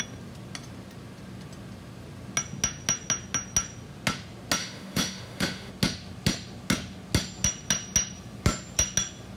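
Blacksmith's hand hammer striking a red-hot steel hook on an anvil, forging the bend of the hook. A rapid series of blows, about three a second, begins about two seconds in, with the anvil ringing after some of them.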